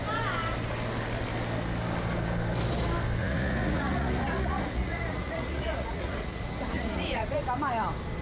Caishi St., Changhua City - walking in the Street
Walking in the market, walking in the Street
Changhua County, Taiwan, 19 January 2017